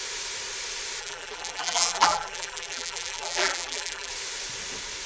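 Sliced onions frying golden brown in oil in a stainless steel pot, a steady sizzle. Brief metal clinks about one and a half seconds in and again past the middle.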